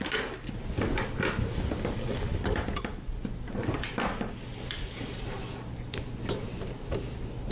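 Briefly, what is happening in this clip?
Handling noise of an Apple G4 Cube being reassembled: its core lowered into the clear acrylic enclosure and the cube shifted on the desk, with scattered clicks, knocks and light clinks.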